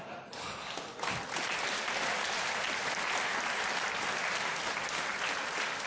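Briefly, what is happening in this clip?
Live studio audience applauding after a punchline.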